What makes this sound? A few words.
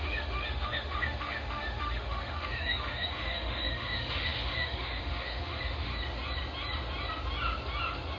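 birds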